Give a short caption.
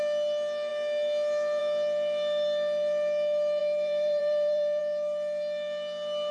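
Federal Thunderbolt 1000 rotating horn siren sounding its steady Alert signal: one held tone that does not rise or fall in pitch. The tone swells and fades in loudness as the horn turns toward and away.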